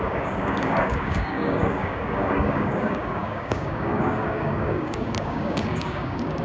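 Jet aircraft flying overhead, its engine noise a steady low rumble that slowly fades as it moves away.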